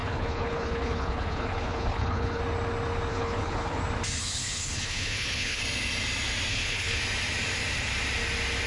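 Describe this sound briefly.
A 2011 Mack GU713 dump truck's diesel engine running steadily.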